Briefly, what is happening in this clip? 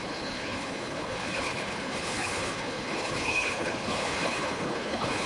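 Freight train passing.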